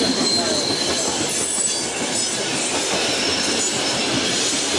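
Intercity passenger coaches rolling past on curved track, a steady rumble of wheels on rail with a high, thin squeal from the wheels on the curve.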